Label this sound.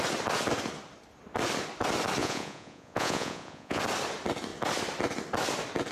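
fireworks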